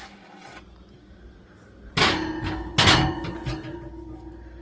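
Metal loaf pans being set into the oven: two loud metallic clanks about a second apart as they meet the wire oven rack, then a ringing tone that lingers and a few lighter knocks.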